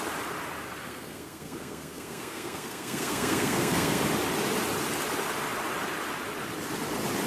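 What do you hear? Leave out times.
Waves breaking and washing up on a beach.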